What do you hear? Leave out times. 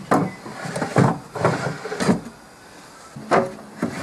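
Wooden drawers being slid into a sapele-veneered chest of drawers and pushed shut: a run of about eight irregular wooden knocks with short sliding scrapes between them.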